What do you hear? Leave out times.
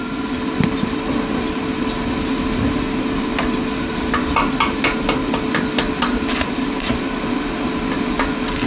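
Stick (arc) welding a bracket onto a galvanized steel pole.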